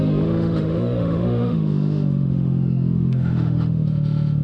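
Honda Grom's 125 cc single-cylinder engine running under way. Its pitch wavers with the throttle for the first couple of seconds, then drops and holds steady at a lower note, with a few faint ticks later on.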